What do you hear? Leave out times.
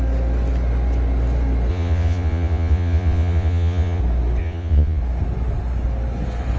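Caterpillar tracked excavator's diesel engine running steadily as it digs soil and swings to load it into a dump truck, with a few sharp metallic clanks from the bucket and boom linkage.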